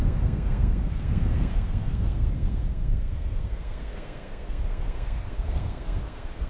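Sea surf washing onto a beach, with strong wind buffeting the microphone in gusts.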